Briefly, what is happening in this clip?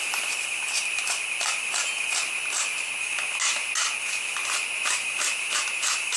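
Many sharp plastic clicks and taps as a small toy car is handled and its body shell unclipped from the chassis, over a steady, slightly wavering high-pitched tone from a house alarm sounding outside.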